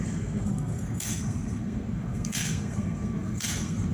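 Thin plastic sheet being pulled apart into strands, giving three brief crisp swishes about a second apart over a steady low hum.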